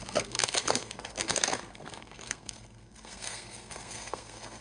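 Plastic zipper bag crinkling as it is pulled from its box and opened: rapid, fairly loud crinkles for about the first two seconds, then softer rustling of plastic as pretzel crumbs are poured in.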